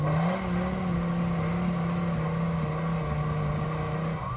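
Modified GAZ-69 trial truck's engine revved hard and held at high revs under load as the truck climbs a steep dirt slope, then dropping off about four seconds in, followed by one short rev near the end.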